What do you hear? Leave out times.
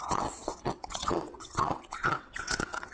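Chunks of blue-coloured ice being bitten and chewed: a dense, irregular run of sharp crunches and crackles as pieces are bitten off and ground between the teeth.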